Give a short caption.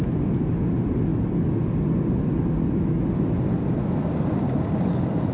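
Steady, low cabin noise of a Boeing 737 MAX in flight: the hum of its CFM LEAP-1B jet engines and the rush of air past the fuselage, heard inside the passenger cabin.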